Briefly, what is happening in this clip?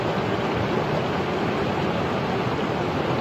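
Shallow stream water rushing and splashing in a steady, unbroken wash.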